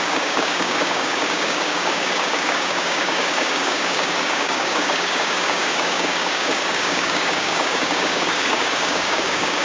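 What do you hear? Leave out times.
Water fountain splashing and pouring in a steady, dense rush.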